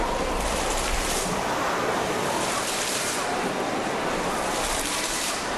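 Fountain water falling and splashing steadily onto a wet basin floor, a constant rushing hiss that brightens now and then.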